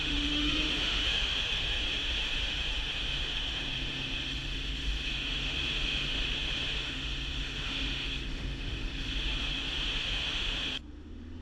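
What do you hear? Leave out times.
Sport motorcycle cruising at steady highway speed, its engine holding one even note under heavy wind noise on the microphone.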